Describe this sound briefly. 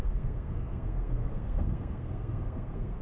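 Steady low rumble of a vehicle driving on packed beach sand, heard from inside the cab: engine and tyre noise.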